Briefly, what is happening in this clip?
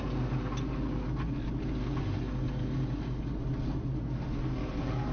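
Heavy diesel forestry machinery running steadily under load: a grapple loader and a Prime Tech PT175 tracked mulcher working brush, with an even engine drone.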